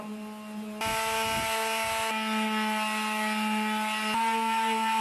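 An electric DeWalt palm sander runs steadily against the painted motorcycle gas tank, scuffing the paint before primer, with a steady motor hum. It is quieter for about the first second, then louder, and the hum steps up slightly in pitch about four seconds in.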